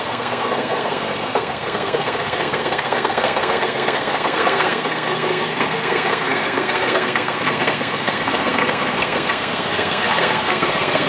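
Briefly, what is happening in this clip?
A WOLF-Garten Cart OHV 2 ride-on mower's small OHV petrol engine runs steadily as the mower drives closer, growing steadily louder.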